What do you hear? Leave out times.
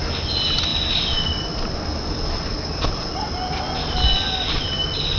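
Steady high-pitched insect trill from the forest.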